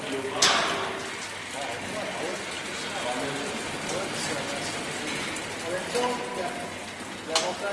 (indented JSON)
{
  "title": "Moulin de Ramond, Brassac, France - Inside the windmill turned into art gallery",
  "date": "2022-09-17 16:29:00",
  "description": "Recorded with Zoom H2",
  "latitude": "44.22",
  "longitude": "0.99",
  "altitude": "104",
  "timezone": "Europe/Paris"
}